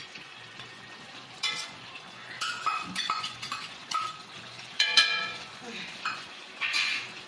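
A metal ladle scraping and clinking irregularly against a metal karahi while stirring turkey curry, over a low steady sizzle from the simmering sauce.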